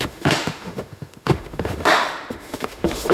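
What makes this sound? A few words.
tool case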